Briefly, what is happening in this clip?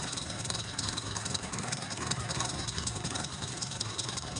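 A motor running steadily under load, with a low hum and a thin high whine; its sound shifts several times.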